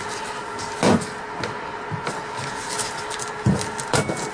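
Two sharp wooden knocks about three seconds apart, with a fainter one just before the second, as a wooden lever-arm soap cutter is worked through a loaf of cold-process soap.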